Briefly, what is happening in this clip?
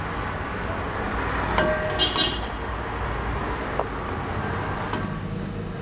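A long steel serving spoon scraping and knocking a few times against a large metal pot as cooked rice is scooped out, over a steady rushing noise.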